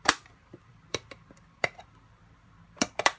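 Sharp clicks and knocks of hard plastic parts of a Tamiya Portable Pit storage box being handled: a loud click at the start, another about half a second later, a few scattered taps, then a quick run of several clicks near the end.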